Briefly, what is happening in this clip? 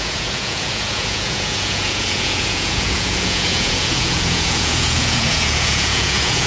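Heavy rain falling steadily on a street, with cars driving past on the wet road, their tyres hissing through the water.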